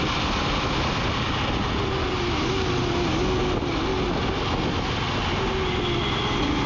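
Royal Enfield Scram 411 motorcycle on the move, its engine running under a steady, loud rush of wind noise.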